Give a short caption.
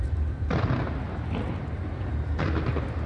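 Aerial fireworks bursting over a continuous low rumble.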